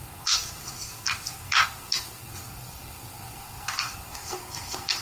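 Tarot cards being handled and shuffled by hand: a few short, light snaps of the deck, two sharper ones in the first two seconds, then a scatter of faint ticks near the end.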